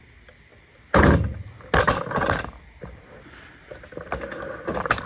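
A few dull thumps and knocks. The loudest comes about a second in, sharper ones follow at about two and two and a half seconds, and softer ones come near the end.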